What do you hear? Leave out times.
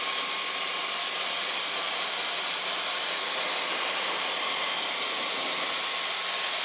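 Handheld hair dryer running steadily, its blowing air a loud, even high hiss with a faint motor hum underneath.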